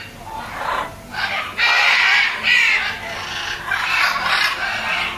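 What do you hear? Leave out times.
Macaws squawking.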